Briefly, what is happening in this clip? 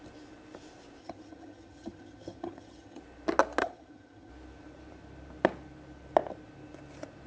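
Scattered light clicks and taps of plastic Play-Doh tools, a roller and a shape mold, handled on a tabletop while the dough is rolled out and pressed.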